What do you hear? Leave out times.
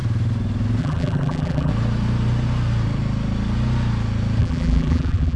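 ATV engine running at a nearly steady pitch while riding along a trail.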